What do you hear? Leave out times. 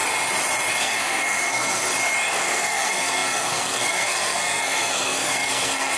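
Handheld hair dryer blowing steadily, with a steady high whine from its fan motor over the rush of air, as it pushes wet acrylic paint across a panel in a Dutch pour.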